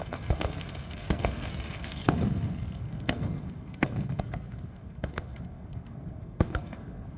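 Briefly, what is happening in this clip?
Aerial fireworks going off in a steady run of shell bursts.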